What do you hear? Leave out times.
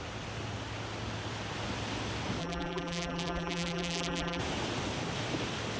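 Ocean surf washing on the shore.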